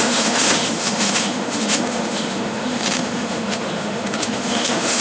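A dog's front paws scratching and raking through dry grass and loose soil as it digs, in irregular quick scrapes.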